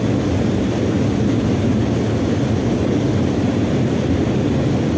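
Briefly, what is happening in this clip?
Steady rush of water from a small waterfall pouring over a weir into a river pool.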